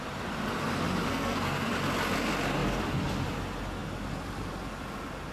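A road vehicle passing by on the street, swelling to its loudest about two seconds in and then fading, over a steady low engine hum.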